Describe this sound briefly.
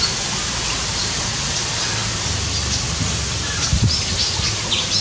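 Outdoor ambience: scattered short bird chirps over a steady background hiss.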